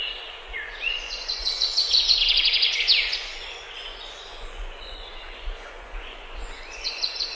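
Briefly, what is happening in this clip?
Several songbirds singing at once, a dense run of overlapping high-pitched phrases that swells and fades, over a steady background noise.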